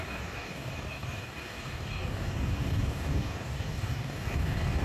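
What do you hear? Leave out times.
Slow, jammed traffic of motorbikes and a container truck: a steady low engine rumble with road noise.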